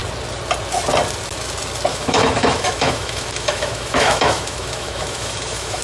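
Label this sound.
frying pan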